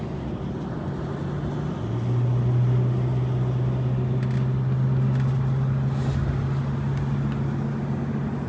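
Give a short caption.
Steady drone of a car's engine and tyre noise heard from inside the cabin while it drives along the highway.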